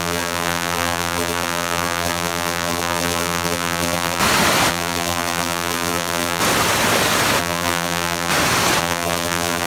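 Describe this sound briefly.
Steady rush of a small waterfall and cascading stream tumbling over rocks.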